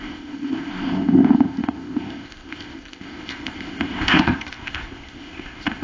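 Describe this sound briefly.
Fishing gear handled aboard a kayak: scattered clicks and knocks of a rod, reel and landing net against the hull.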